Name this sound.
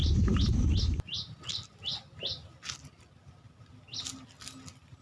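bird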